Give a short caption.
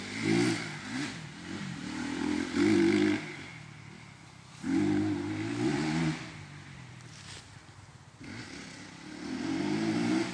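Dirt bike engine revving hard and easing off as it rides past several times on a dirt track. The engine note rises and falls with each burst of throttle and is loudest as the bike goes by.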